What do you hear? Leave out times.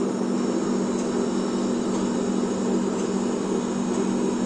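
Steady low hum under faint room noise.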